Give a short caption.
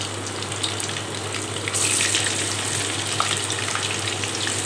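Balls of spiced cabbage-and-mushroom mixture deep-frying in hot oil in an aluminium kadai: steady sizzling and crackling of bubbling oil, flaring up briefly a couple of times, over a steady low hum.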